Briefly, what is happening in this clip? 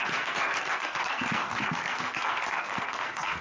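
Audience applauding steadily, many hands clapping at once.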